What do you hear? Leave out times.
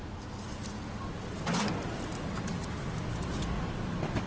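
Kitchen handling noises: jars and a metal spoon clinking and tapping against a plastic mixing bowl as seasonings are added.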